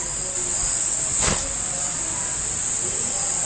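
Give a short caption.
Steady high-pitched chirring of crickets.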